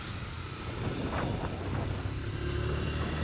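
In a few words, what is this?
motorcycle engine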